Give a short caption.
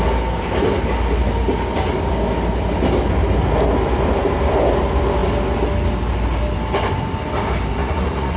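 Hankyu electric train running, heard from inside the passenger car: a steady rumble of wheels on rails with a thin steady whine and scattered rail-joint clacks.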